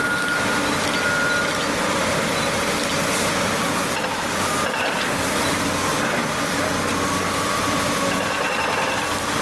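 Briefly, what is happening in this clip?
Large hydraulic excavators, a Cat 385BL and a Komatsu, running and digging.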